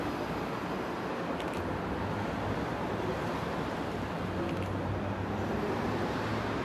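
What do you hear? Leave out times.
Steady city road traffic: cars and buses running past.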